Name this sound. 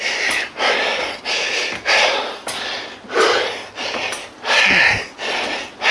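breathing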